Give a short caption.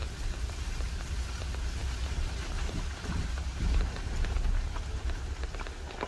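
Jeep Cherokee Trailhawk driving slowly on a wet forest road in the rain: a steady low rumble of the vehicle under way, with an even patter of rain and a few scattered small ticks.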